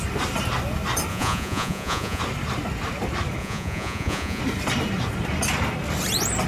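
Passenger coaches rolling past alongside a platform: a steady low rumble of wheels on rail, with irregular sharp clicks as the wheels cross rail joints. A brief rising high squeal comes near the end.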